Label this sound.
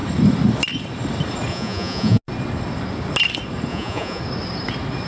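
baseball bat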